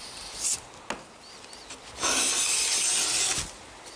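No.12 wooden round moulding plane taking one long, fine stroke along a wooden cove, with a hissing sound off the blade that marks a fine cut setting. A short scrape comes just before, and a light knock about a second in.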